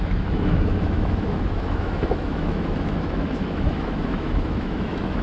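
Hummer H3 driving on a rocky dirt trail: a steady, loud rumble of engine and tyres with wind buffeting the microphone, after the sound drops out for a moment at the start.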